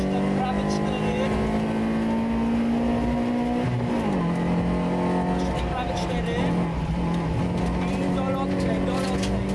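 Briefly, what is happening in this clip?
Rally car engine heard from inside the cabin, pulling hard along a stage: the engine note climbs, steps down suddenly at each upshift and holds high for long stretches.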